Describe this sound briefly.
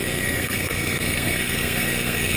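Underwater sound on a shallow oyster reef: a steady low drone with a few sharp clicks.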